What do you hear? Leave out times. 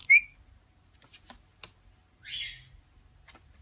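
A parrot calling in short bits: sharp clicks, small wavering chirps, a quick warbling whistle and a harsh screech.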